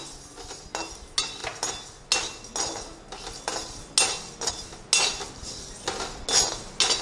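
Perforated steel ladle scraping and clinking against a steel kadai as it stirs dry lentils and coriander seeds roasting without oil, the grains rattling on the metal. The strokes come in uneven repeated scrapes, roughly two a second.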